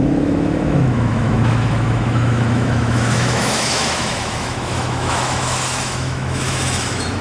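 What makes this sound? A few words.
crossing bell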